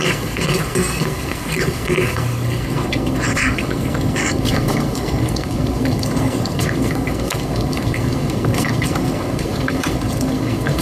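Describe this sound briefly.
Bathroom faucet running a thin trickle of water into a sink, with small wet clicks from cats lapping at the stream.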